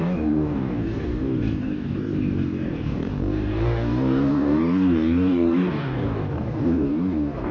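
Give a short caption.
KTM motocross bike engine revving hard, its pitch rising and falling again and again as the throttle is opened and closed.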